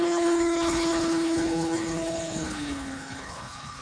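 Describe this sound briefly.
Electric motor and propeller of an E-flite Turbo Timber RC plane whining overhead.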